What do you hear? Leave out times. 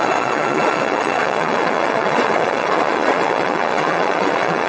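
Steady rushing of flowing river water, an even hiss with no distinct splashes.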